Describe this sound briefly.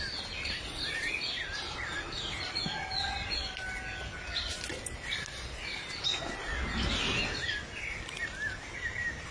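Songbirds chirping and calling over a faint steady outdoor background.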